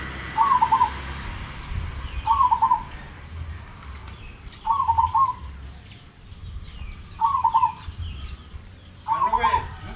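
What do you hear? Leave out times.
Zebra dove (perkutut) of the black cemani type cooing.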